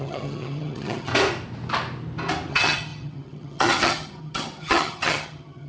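Metal cooking utensil knocking and clanking against a cooking pot, in a series of irregular strikes with one short ringing clank about two and a half seconds in, over a low steady hum.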